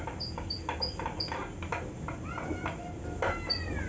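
A whiteboard being wiped clean by hand: a run of quick rubbing strokes across the board, with short high squeaks and a couple of falling squeals near the end.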